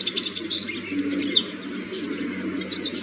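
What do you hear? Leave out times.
Small songbirds chirping and calling.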